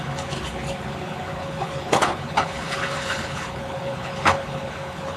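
A knife cutting a fried bread pakoda on a steel plate, with a few sharp knocks and clatters of the blade and plates, the loudest about two seconds in and again about four and a half seconds in, over a steady faint hum.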